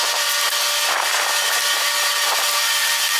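Square hay bales being handled and set down onto a wooden pallet: a few short rustling thuds, near the start, about a second in, and around two and a half seconds in. A steady mechanical whine with hiss runs underneath.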